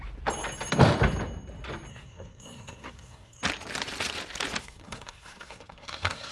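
Paper rustling and crinkling as an envelope is handled and a letter pulled out and unfolded. A dull thump comes a little under a second in.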